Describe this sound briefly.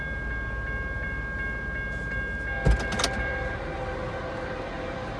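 Railroad crossing bell ringing steadily while the crossing gates lower.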